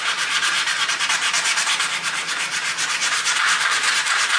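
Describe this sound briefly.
A black walnut tool handle being hand-sanded by rubbing it back and forth on a sheet of fine-grit sandpaper on a wooden bench.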